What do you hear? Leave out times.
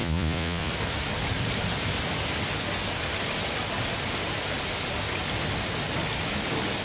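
Steady rain falling during a thunderstorm, with several rolls of thunder rumbling in and out.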